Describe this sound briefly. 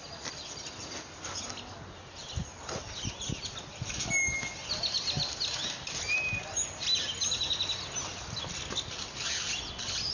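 Small birds chirping and twittering, a busy run of short high calls, with a few sharp knocks among them.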